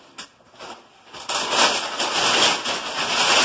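White packing paper crinkling and rustling as it is pulled out of a cardboard shipping box, starting about a second in after a quiet moment with a light tap.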